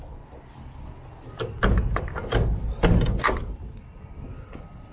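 Rear swing doors of a Kentucky Trailer moving-van trailer being shut and latched: two heavy thumps about a second apart, with metal clanks and knocks from the door and its lock bar.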